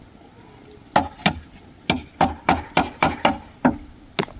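Hammer blows on wood: two strikes, then a quick run of six at about four a second, then two slower ones.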